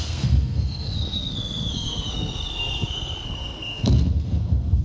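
Fireworks display: a whistling firework's whistle, several tones together, falls slowly in pitch for about four seconds and ends in one sharp bang of a shell bursting, over a steady low rumble.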